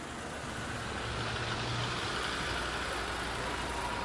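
Road traffic passing close by: car engines humming with tyre noise on the road, building in loudness over the first couple of seconds.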